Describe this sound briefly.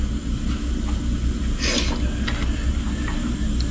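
A few soft clicks and rustles of hands handling a generator's plastic air cleaner housing, over a steady low hum.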